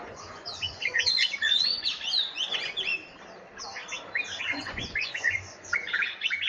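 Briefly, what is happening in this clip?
Many aviary birds chirping and singing at once, a dense chorus of quick, high calls overlapping without a break, swelling and dipping with a few brief lulls.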